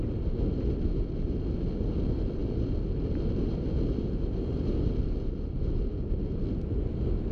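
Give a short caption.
Wind buffeting an action camera's microphone while a mountain bike rides fast down a gravel trail, mixed with the rumble of tyres on loose dirt.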